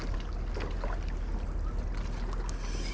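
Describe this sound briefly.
Steady wind rumble on the microphone with water at a rocky shore, broken by a few light clicks from a spinning reel and rod being handled.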